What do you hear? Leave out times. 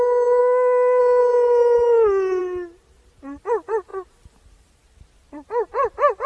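Wolf howling.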